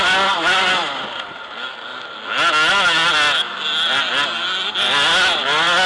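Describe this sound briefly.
Enduro motorcycle engine heard from on the bike, revving hard and rising and falling in pitch as the rider accelerates and shifts along a dirt track.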